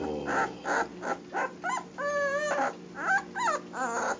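A 19-day-old Bernese Mountain Dog puppy whimpering and squeaking in a run of short, rising-and-falling whines, with one longer wavering whine about two seconds in.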